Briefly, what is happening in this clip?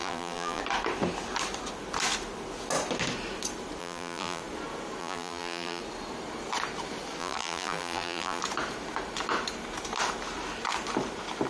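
Thin plastic packaging crinkling and rustling in the hands, with irregular sharp clicks and snips as a scissors cuts the bag open around a resin tank.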